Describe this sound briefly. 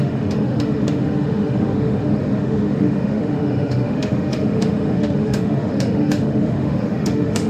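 Light hammer blows on a red-hot steel leaf laid on a wooden stump, driving it down into a hollow to give it depth.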